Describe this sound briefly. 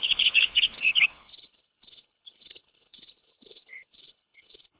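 Crickets chirping.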